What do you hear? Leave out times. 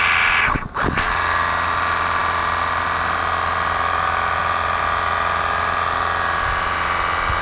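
Cordless battery-powered pressure washer running, its small electric motor and pump whining steadily under the hiss of the water jet on concrete. It cuts out briefly several times and starts again.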